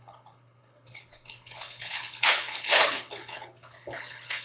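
Stacks of soccer trading cards handled on a tabletop: a run of shuffling, scraping and clacking, loudest in two strokes about halfway through.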